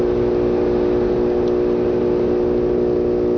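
Breville Barista Express's vibratory pump humming steadily as it pushes water through the puck during a pre-infusion shot, holding about 6 bar against a very fine grind that is nearly choking the flow.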